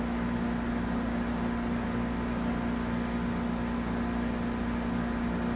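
Steady background hum and hiss with a low held tone and no change, like a fan or electrical hum.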